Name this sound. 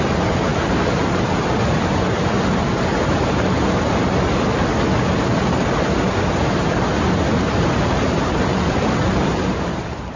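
stream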